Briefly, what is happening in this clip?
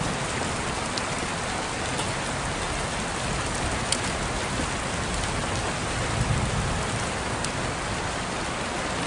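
Steady rain on a surface, an even hiss with faint patter.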